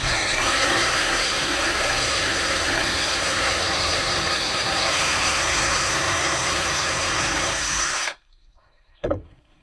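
Cordless drill boring into a wooden bed-frame bar, running for about eight and a half seconds. Its motor whine rises as it spins up, steps to a higher pitch about halfway through, and cuts off suddenly. A single click follows about a second later.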